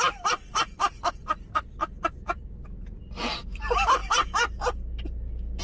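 A man laughing hysterically: a quick run of short, loud bursts of laughter, about five a second, that thin out after two and a half seconds, followed by a few more gasping laughs about four seconds in.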